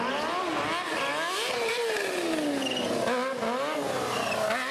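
Stunt motorcycle engine, loud, revving up and down over and over as the rider works the throttle through tricks.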